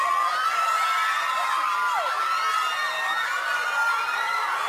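A crowd of fans screaming: many high-pitched voices in long, overlapping shrieks that go on without a break.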